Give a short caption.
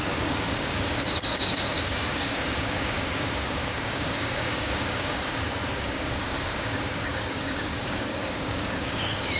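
Small songbirds chirping in scattered bursts of short, high, quickly repeated notes, over the steady hiss of falling rain.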